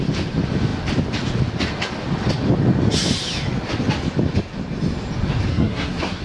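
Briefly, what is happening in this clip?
A diesel-electric passenger train passing close by, hauled by a GEU-20 locomotive, with a constant rumble.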